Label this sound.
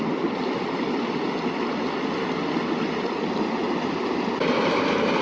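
stream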